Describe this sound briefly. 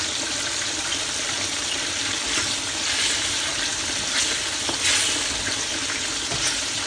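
Oil sizzling steadily in two frying pans: onion rings sautéing with soy sauce and kalamansi juice, and a boneless bangus (milkfish) deep-frying. A few light clicks of tongs against the pans are heard.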